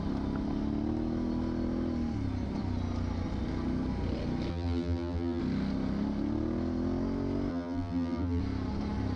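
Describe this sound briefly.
Can-Am Renegade 1000 XXC ATV's V-twin engine running under changing throttle, its pitch rising and falling.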